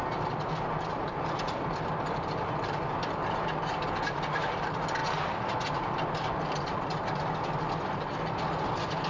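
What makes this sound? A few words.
car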